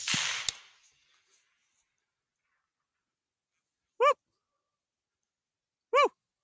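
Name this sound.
gunshot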